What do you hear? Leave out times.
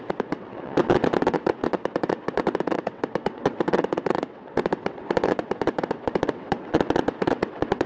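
Fireworks display: a dense, continuous barrage of shell bursts and crackling.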